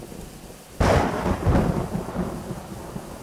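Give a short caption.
Thunderstorm: steady rain with low rolling thunder.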